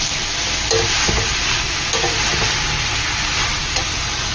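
Chicken and chopped banana stem frying with a steady sizzle in a steel pot while a metal spoon stirs them. The spoon knocks sharply against the pot a few times.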